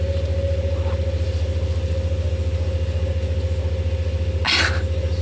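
A low, steady hum with a fast flutter runs under the window. About four and a half seconds in comes one short, breathy burst of laughter.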